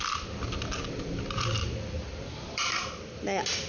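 Four brief, sharp clicks and rattles of a telescopic fishing rod's tip being handled: its clear plastic tip cap and metal line guides knocking together.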